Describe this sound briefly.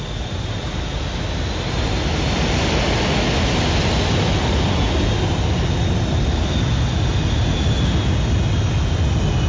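An aircraft flying past.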